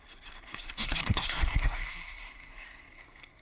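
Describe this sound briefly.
Canoe drifting and paddled through a shallow river riffle: water rushing and lapping against the hull.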